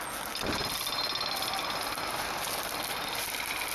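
Bundle of long thatching straw rustling and crackling as it is handled and shaken in gloved hands, with a knock just under half a second in.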